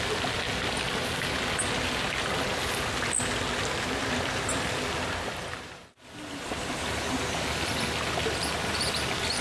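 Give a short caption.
Outdoor ambience: a steady background hush with scattered faint high chirps.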